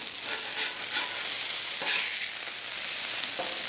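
Quarter-pound beef patties sizzling steadily on a hot Blackstone flat-top griddle, searing for a crust. A metal spatula knocks and scrapes lightly on the steel a few times.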